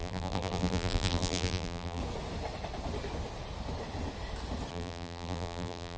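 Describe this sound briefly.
Indian Railways express passenger coaches rushing past at speed: a steady rumble and rush with wheels clattering over rail joints.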